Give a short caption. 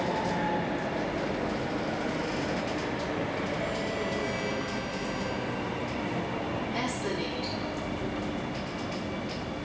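Singapore MRT electric train heard from inside the car running through a tunnel: a steady rumble of wheels on rail with motor whine.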